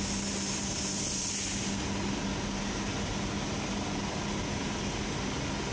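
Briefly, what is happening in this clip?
Steady hum of a large SMC hydraulic press and its hydraulic system in a factory hall.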